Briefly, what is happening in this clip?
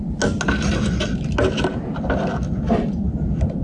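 Irregular light clicks, taps and rustling of wires and small hand tools being handled while joining a car-stereo wiring harness.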